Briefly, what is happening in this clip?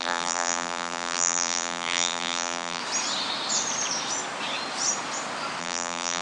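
A flock of jungle babblers chattering.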